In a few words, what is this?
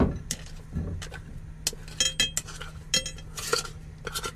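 utensil on dish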